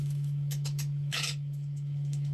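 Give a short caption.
A steady low hum throughout, with a scattered series of sharp taps and clicks: eggs being cracked against the rim of a steel bowl.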